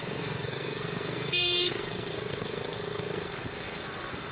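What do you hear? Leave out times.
Motorcycles and scooters running along a street in a group ride, a steady engine drone throughout.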